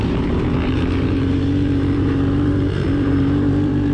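Pit bike engine running at steady throttle under a rider, heard from on board with wind rush. The pitch dips briefly about three seconds in, then holds a little higher.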